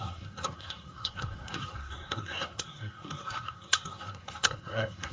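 Pliers working a steel brake shoe hold-down spring and cup onto its pin in a car's rear drum brake, pressing and twisting it to lock: irregular sharp metallic clicks and scrapes.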